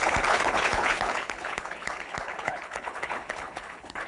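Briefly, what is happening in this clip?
Audience applauding.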